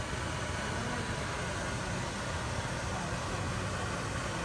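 Passenger boat's engine running with a steady low hum under an even rushing noise of water.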